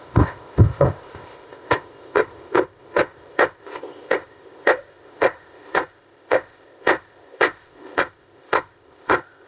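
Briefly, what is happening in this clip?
Nails being hammered into wooden planks.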